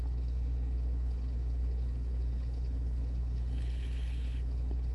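Steady low electrical hum in the recording, with a brief soft hiss about four seconds in.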